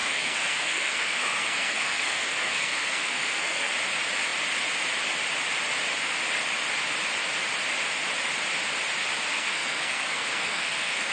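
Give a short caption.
A waterfall pouring down a rock face and splashing onto rocks at its base, making a steady, even rush of water.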